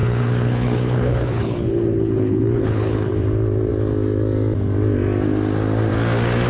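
Motorcycle engine running at fairly steady revs while riding, heard from the rider's position. Wind rushes over the microphone, and the engine pitch dips slightly a few times.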